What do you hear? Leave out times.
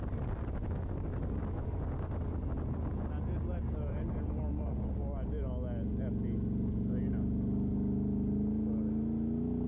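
Can-Am Outlander 850 XMR ATV's V-twin engine, on its stock CVT clutch, running steadily under way at high revs.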